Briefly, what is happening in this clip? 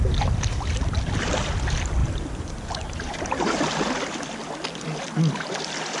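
Canoe paddles dipping and water splashing and lapping on a river, many small irregular splashes.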